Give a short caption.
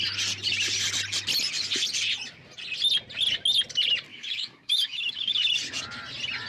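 A flock of budgerigars chattering continuously, a dense mix of warbles, chirps and sharp squawks.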